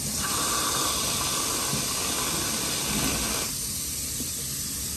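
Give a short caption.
Hot water hissing and steaming as it heats.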